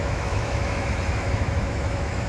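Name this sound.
traffic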